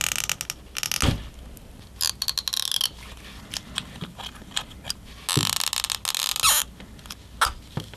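Metal tweezers tugging at the adhesive pull tab under an iPhone 12 Pro Max battery: three spells of scraping and rubbing, near the start, around two and a half seconds in and about five and a half seconds in, with small clicks between them and a sharp click just before one and a half seconds in. The tabs keep breaking instead of stretching out from under the battery.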